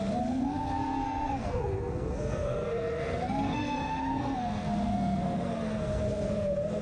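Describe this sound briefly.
The brushless motors and propellers of a 5-inch FPV racing quadcopter (T-Motor F40 Pro II 2600kv motors) whining in flight, the pitch rising and falling with throttle.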